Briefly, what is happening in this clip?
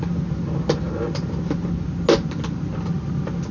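Cake being served onto plates: light clatter of a knife, plates and a clear plastic cake container being handled.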